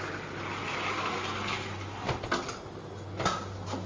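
Inside a standing passenger train carriage's vestibule: a steady low hum, with a rushing noise over the first two seconds and then a few sharp clicks and knocks.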